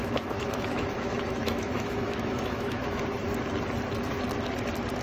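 Pot of taro in coconut cream bubbling steadily at a simmer, with a spatula stirring through the leaves and a faint steady hum underneath.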